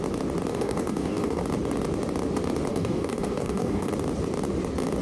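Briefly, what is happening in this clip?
Fireworks display: a dense, unbroken barrage of rapid crackles and pops from launching comets and bursting shells.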